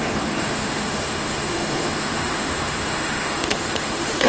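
Steady, high-pitched chorus of insects buzzing in the grass. A few short knocks and a brief scuffing burst near the end are the loudest sounds.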